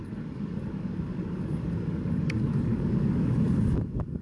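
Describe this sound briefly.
Jet engine noise from a Boeing 777-200F freighter's two GE90 turbofans on final approach: a low, steady rumble passing overhead and away.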